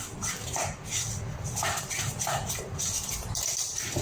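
A hand mixing flour into beaten egg in a stainless steel bowl: irregular wet stirring strokes with light brushes and taps against the metal.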